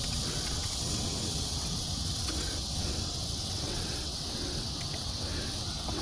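Steady high-pitched chirring of insects, with a faint click about two and a half seconds in.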